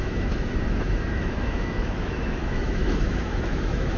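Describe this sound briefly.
Steady low rumble of city street traffic, with a couple of brief sharp clicks.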